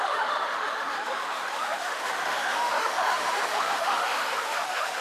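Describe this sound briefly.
Studio audience laughing and applauding together, a loud, steady wave of laughter and clapping that starts right after a punchline.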